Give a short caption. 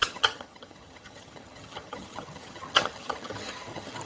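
Screwdriver backing out screws from a Kirby G4 vacuum's plastic housing, with irregular small clicks and knocks as the plastic parts are handled.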